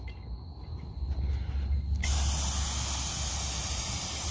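Gravity-feed paint spray gun being triggered about two seconds in, then a steady hiss of compressed air spraying lacquer thinner out through the nozzle to flush paint from the gun.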